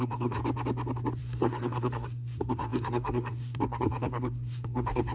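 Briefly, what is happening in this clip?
A coin scraping the scratch-off coating of a scratchcard.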